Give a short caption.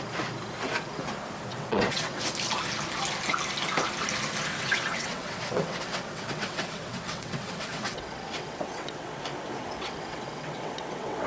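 Bleach splashing and dripping into a ceramic bathroom sink.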